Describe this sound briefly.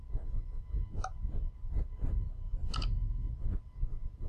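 Scattered clicks and knocks over a low rumble, with a faint steady high tone: mouse clicks and desk handling noise picked up by a computer microphone.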